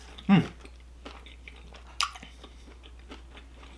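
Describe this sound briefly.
A person eating from a plastic takeout bowl: chewing, and a few sharp clicks of a fork against the bowl.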